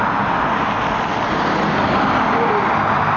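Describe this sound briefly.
Boeing 777-300ER's GE90-115B turbofan engines running at taxi power: a steady jet roar.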